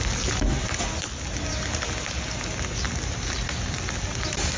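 Charcoal fire crackling under a wire grill: a steady hiss with scattered sharp pops, and one dull thump about half a second in.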